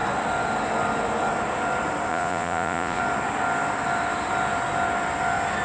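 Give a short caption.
Diesel railcar approaching.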